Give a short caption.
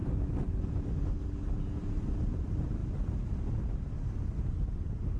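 Riding noise from a motorcycle on the move: heavy wind rush on the microphone and road rumble, with the engine's note rising slowly in three stretches as it pulls.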